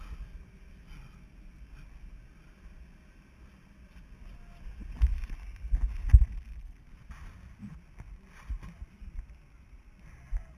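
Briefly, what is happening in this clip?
Steady wind and handling rumble on a GoPro's microphone as it is carried through a foam pit.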